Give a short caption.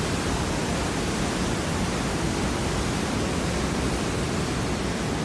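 Waterfall pouring through an enclosed rock gorge: a loud, steady roar of rushing water.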